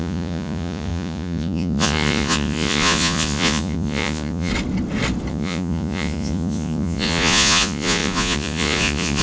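Close, irregular crunching and crackling of a crunchy snack being chewed inside a car, with a louder spell about seven and a half seconds in. Before it, for the first two seconds, a steady low rumble.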